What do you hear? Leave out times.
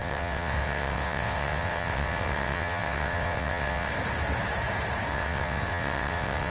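Passenger train heard from inside the carriage while running at speed: a steady running rumble with a faint constant high whine over it.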